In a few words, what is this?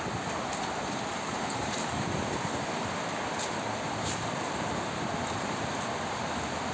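traffic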